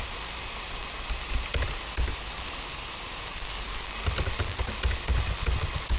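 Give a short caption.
Computer keyboard typing.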